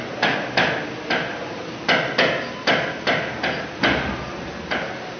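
Marker pen tapping and clicking against a writing board while writing, a string of short sharp taps, irregular, about two a second.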